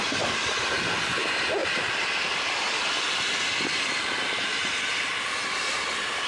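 Steady hiss of steam escaping from a GWR 14xx 0-4-2T tank locomotive, No. 1450, with a brief louder sound about one and a half seconds in.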